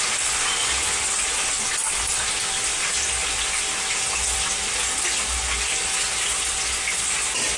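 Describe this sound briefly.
Beef liver frying in hot oil in a pan: a steady sizzle, with a few sharp knocks of utensils against the pan.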